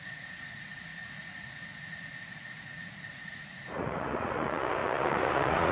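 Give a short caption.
F-16 Fighting Falcon taking off on afterburner.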